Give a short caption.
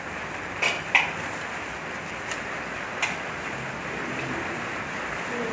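Stacks of printed paper forms handled by hand, with a few sharp paper slaps and taps.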